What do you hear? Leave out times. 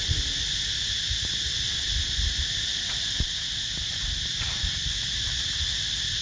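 Insect chorus droning steadily at a high pitch, over a low rumble with many soft thumps.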